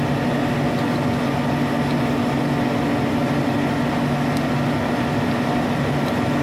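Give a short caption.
Heavy machinery running steadily nearby: a loud, even drone with a strong low hum that does not change.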